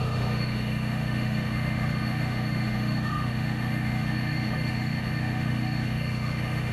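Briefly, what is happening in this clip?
Briggs & Stratton Storm Responder 5500-watt portable generator running steadily at constant speed, with no load on it yet because the generator breaker is still off.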